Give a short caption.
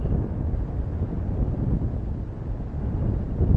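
Wind buffeting the microphone of a camera hanging on a high-altitude balloon's flight line.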